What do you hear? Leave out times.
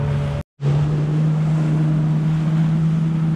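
Yamaha FX HO WaveRunner jet ski running steadily at speed, its engine giving a steady drone over the rush of water and spray off the hull.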